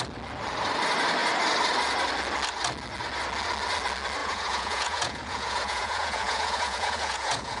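A horror-film clip's soundtrack playing over the room's speakers: a loud, dense, steady noise that cuts in abruptly, broken by a few sharp knocks.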